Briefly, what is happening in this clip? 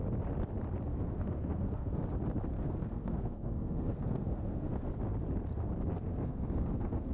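Strong wind buffeting the microphone, a steady low rumble, over choppy water with waves splashing.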